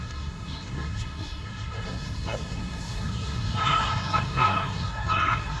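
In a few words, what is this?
vehicle horn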